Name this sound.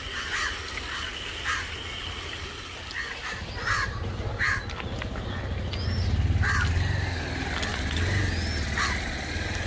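crow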